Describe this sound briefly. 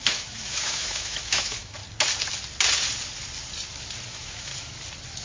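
Machete chopping thin green bamboo stalks: about a dozen sharp chops, some single and some in quick groups of two or three.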